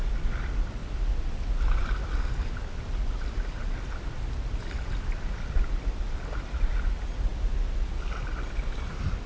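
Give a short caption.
Canoe paddle strokes in lake water.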